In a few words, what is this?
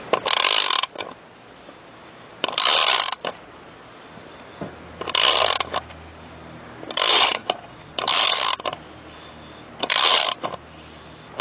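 ratchet wrench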